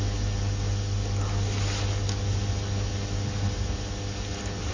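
Steady low electrical hum with a stack of even overtones, with two faint short ticks about two seconds in.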